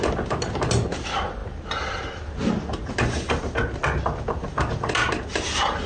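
Scattered light metallic clicks and taps as a bare cylinder of a twin-cylinder two-stroke snowmobile engine is wiggled by hand to work it loose, with a brief rustle near the end.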